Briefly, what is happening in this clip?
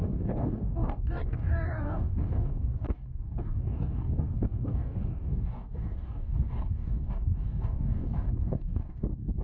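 Wind buffeting a helmet-mounted camera microphone as a horse gallops, with its hoofbeats on turf.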